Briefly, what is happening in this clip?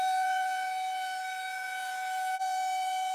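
Outdoor tornado warning siren sounding a steady tone during a scheduled test: one held high note that neither rises nor falls in pitch, swelling and fading a little in loudness.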